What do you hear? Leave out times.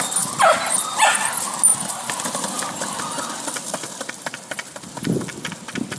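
Dogs' paws and a skateboard's wheels rolling and clicking on a concrete sidewalk, a quick patter fading as the dog-drawn skateboard moves away.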